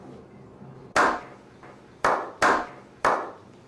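A slow hand clap: single claps spaced about a second apart, coming closer together near the end.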